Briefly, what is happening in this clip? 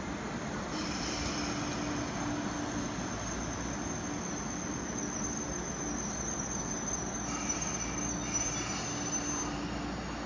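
MTR East Rail Line MLR (Metro-Cammell) electric multiple unit moving slowly alongside the platform and coming to a stop, with a steady low hum.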